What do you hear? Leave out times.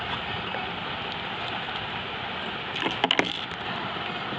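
Steady rushing background noise, with a few light clicks and knocks of hard plastic action figures being handled.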